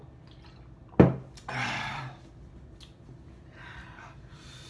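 A sharp knock a little over half a second in, then hissing breaths through an open mouth: a loud exhale just after the knock and quieter breaths near the end, people panting against the burn of very spicy noodles.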